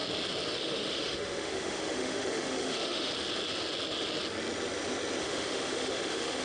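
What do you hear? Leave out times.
Blender motor running under load, its blades churning a thick mash of cooked fava beans and peas that is only starting to turn smooth.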